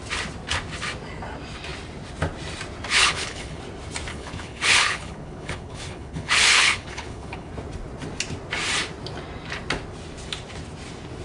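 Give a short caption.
Hands pressing and smoothing a folded Tant paper origami tessellation against a wooden table: irregular papery rubbing and swishing.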